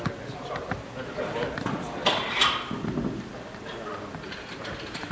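Indistinct background voices with scattered knocks and clatter, and a louder thump near the end.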